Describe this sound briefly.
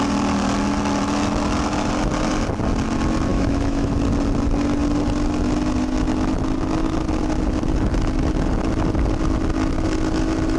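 Mercury 150 outboard on a rigid inflatable boat running at high speed, its engine note creeping slowly upward, under a heavy rush of wind and spray.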